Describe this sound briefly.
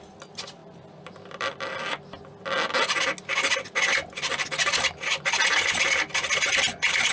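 Hand backsaw cutting into a piece of wood held upright in a vise: a few light knocks as the saw is handled.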